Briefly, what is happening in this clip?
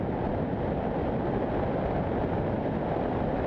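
Steady, loud rush of wind on the microphone of a camera mounted on a moving vehicle, mixed with road noise from driving at speed on asphalt.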